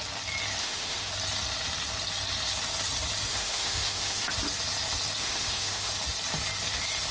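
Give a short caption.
Liver sizzling in a frying pan with apple slices and onions, stirred with a wooden spatula.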